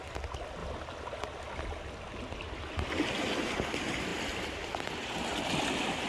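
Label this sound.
waves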